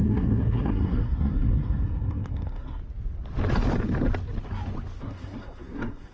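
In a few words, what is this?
wind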